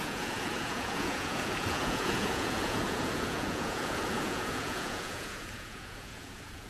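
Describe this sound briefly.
Small waves breaking and washing up over the sand in shallow surf.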